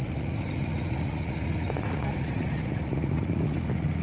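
Jeep Grand Cherokee ZJ's engine running at low, steady revs as it crawls slowly over rocky ground, with a couple of brief clicks about two seconds in.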